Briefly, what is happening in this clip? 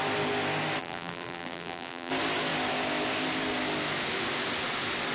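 Modified pulling tractor's engines running steadily.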